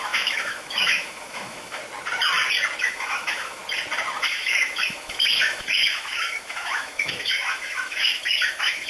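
Pet cockatiels, a normal grey and a pied, chattering with quick runs of short chirps and squawks.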